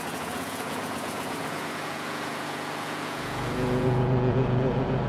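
Petrol walk-behind rotary lawn mower engine starting on a pull of the starter cord and running steadily. About three seconds in, the sound turns deeper and heavier, as picked up by a camera mounted on the vibrating mower.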